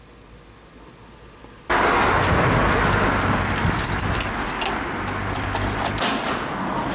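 A bunch of keys jangling and clicking at a front door, with many sharp metallic jingles in the middle seconds. Underneath runs steady street noise with a car engine rumbling; the first couple of seconds are nearly quiet.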